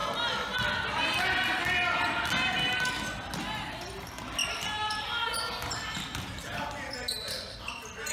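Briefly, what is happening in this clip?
Basketball being dribbled on a hardwood gym floor during play, with indistinct voices calling out and echoing in the gym.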